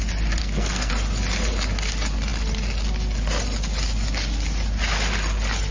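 Masking paper and tape being pulled off a car's plastic rear bumper: irregular crinkling and rustling of the paper and tape, over a steady low rumble.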